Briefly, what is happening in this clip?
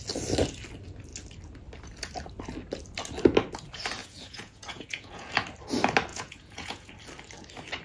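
A person chewing and biting food close to the microphone: many short, irregular mouth noises and soft crunches.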